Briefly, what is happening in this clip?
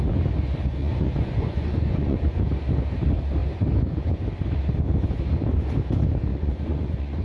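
Moving train heard from on board: the steady running noise of wheels on the rails, a continuous rumble and rattle.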